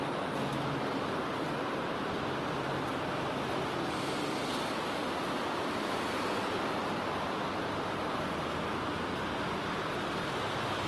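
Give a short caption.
Steady road traffic noise from passing vehicles, an even, continuous wash of sound.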